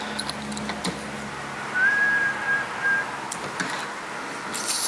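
A person whistling a held note, with a few small clicks of a tool on a tire's valve stem; near the end air starts hissing at the valve stem of a tubeless lawn-tractor tire.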